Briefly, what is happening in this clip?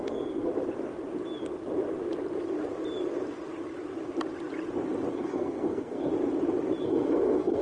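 Small choppy waves lapping and sloshing against a kayak hull, swelling and easing unevenly.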